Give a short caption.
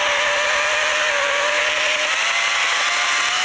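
Oregon electric chainsaw running flat out with a steady whine.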